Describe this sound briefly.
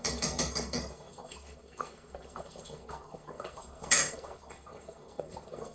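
Metal cookware clattering: a glass pot lid with a steel rim is lifted off a stainless-steel pot and set down, and a metal ladle clinks and scrapes against the pot as the soup is stirred.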